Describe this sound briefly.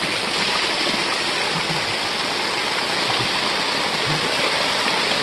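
A small waterfall and creek rushing over rocks: a steady, even rush of falling water.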